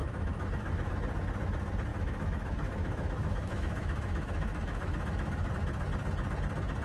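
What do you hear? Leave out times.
An engine running steadily, a low drone with no change in speed.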